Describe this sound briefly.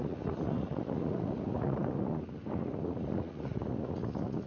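Dense scooter and motorbike traffic.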